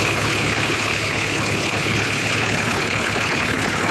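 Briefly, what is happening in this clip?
Powertrac 439 Plus tractor's three-cylinder diesel engine running steadily under load as it drives a wheat thresher, with the thresher's dense mechanical whir and a steady high whine over the engine.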